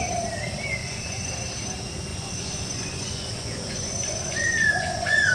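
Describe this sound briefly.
Birds calling and chirping in the trees.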